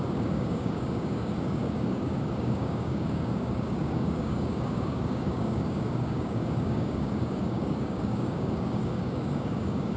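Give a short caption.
Steady low rumble and hiss with no distinct events: even waterfront background noise.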